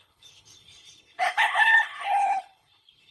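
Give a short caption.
Budgerigars chattering with a steady high twittering.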